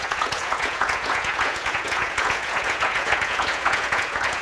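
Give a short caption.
Audience applauding, steady dense clapping from many hands.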